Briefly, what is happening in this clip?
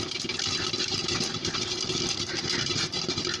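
Sorghum (jowar) grains popping in a covered pan with a glass lid: a dense, irregular run of small sharp pops over a steady hiss.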